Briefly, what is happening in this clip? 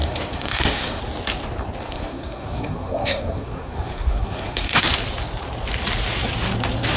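Frost-killed pepper plants being pulled and handled: scattered clicks and rustles of stems, leaves and clumps of root soil, with a few short calls from poultry.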